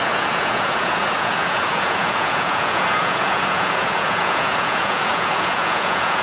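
Handheld MAP gas torch burning with a steady hiss as its flame heats the tip of a steel nail red-hot to soften it for bending.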